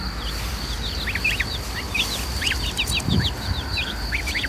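A mixed brood of young poultry (goslings, ducklings and chicks) peeping: many short, falling high-pitched peeps, several a second, overlapping without pause.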